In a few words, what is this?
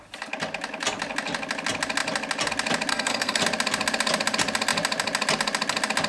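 sewing machine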